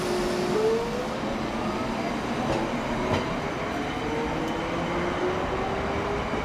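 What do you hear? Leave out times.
Toyohashi Railway Mo 780 tram with a Toyo early GTO-VVVF inverter.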